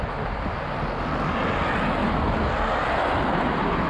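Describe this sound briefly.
City street traffic: cars passing one after another, each swelling and fading, over a steady low rumble of wind on the microphone.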